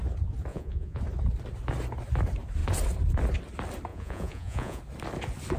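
Hurried footsteps on a concrete floor, with irregular low thumps.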